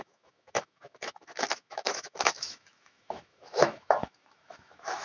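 Packaging handled during an unboxing: clear plastic wrap crinkling and a product box sliding out of its sleeve, in short, irregular rustles and scrapes, with a longer hissing rustle near the end.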